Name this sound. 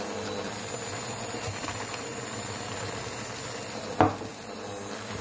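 hand mixer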